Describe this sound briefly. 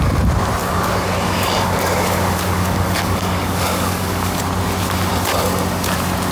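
Footsteps of a walker going up a dirt and gravel path.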